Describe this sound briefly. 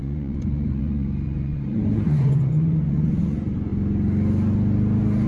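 2020 Dodge Challenger R/T's 5.7-litre HEMI V8 running through an exhaust with the mid mufflers deleted, while driving.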